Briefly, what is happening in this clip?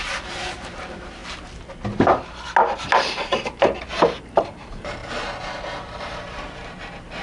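Wood being scraped and rubbed, with scattered sharp wooden knocks.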